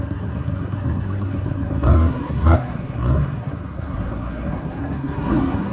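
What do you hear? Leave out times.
Nissan Patrol Y60 engine running with four-wheel drive engaged for a hill climb.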